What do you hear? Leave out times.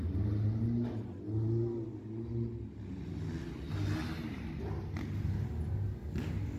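Motor vehicle engines revving, their pitch rising and falling, as a car and a dirt bike drive around the stunt arena.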